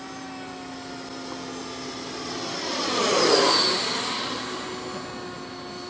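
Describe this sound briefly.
90 mm electric ducted fan of a Black Horse Proctor RC jet, run on a six-cell battery, whining steadily as the model flies around.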